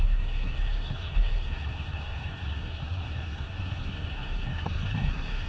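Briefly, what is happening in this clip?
Touring motorcycle engine running low and steady as the bike rolls slowly.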